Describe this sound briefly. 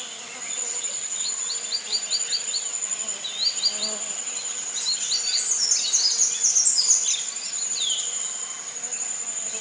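A steady high-pitched drone of insects runs throughout.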